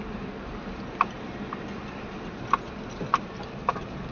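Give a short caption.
Angora goats' hooves clicking and knocking irregularly on hard ground, many sharp clicks at uneven intervals over a steady low background noise.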